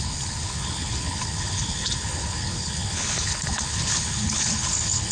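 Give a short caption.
Forest ambience: a steady low rumble with a few sharp clicks.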